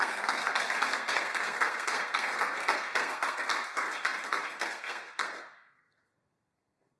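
Audience applauding, a dense patter of many hands clapping that dies away about five seconds in.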